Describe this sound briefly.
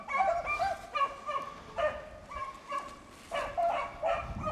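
A pack of beagles baying as they run a rabbit: many overlapping short, pitched cries.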